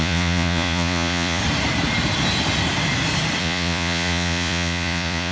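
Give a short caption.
Double-stack intermodal freight cars rolling past at steady speed: a continuous rumble of steel wheels on rail with scattered clicks from the wheels over the track.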